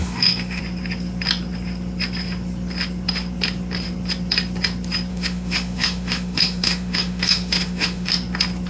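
Metal bottle adapter being twisted by hand onto the threaded neck of a carbon fiber air bottle: a run of small sharp clicks, sparse at first, then about three or four a second, over a steady low hum.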